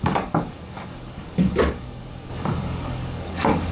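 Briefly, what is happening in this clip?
Chef's knife slicing through an eggplant and knocking on a plastic cutting board: about six short, irregular chops.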